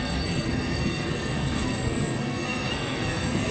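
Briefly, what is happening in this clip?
Freight train of empty oil tank cars rolling past, steel wheels squealing on the rail in steady high tones over the rumble of the wheels.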